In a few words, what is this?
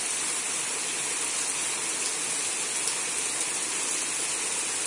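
rain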